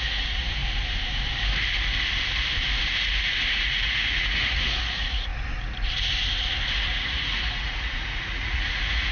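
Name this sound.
wind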